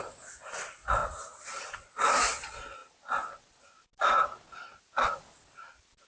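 A hiker breathing hard close to the microphone, short breaths about once a second.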